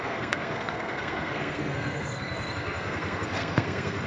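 Steady rumble of passing road traffic, with a couple of light clicks, one about half a second in and one near the end.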